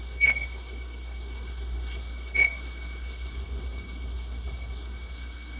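Ricoh MP C copier's touch panel giving two short high key beeps, about two seconds apart, as its screen is pressed, over a steady low hum.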